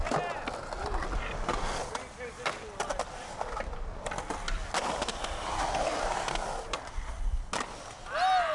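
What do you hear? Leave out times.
Skateboard wheels rolling and carving on the concrete of a bowl, with repeated sharp clacks of the board and trucks hitting and grinding the coping.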